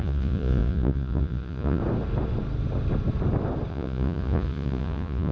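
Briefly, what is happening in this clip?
Motorcycle running on the road with steady engine and wind noise, heard from the rider's position.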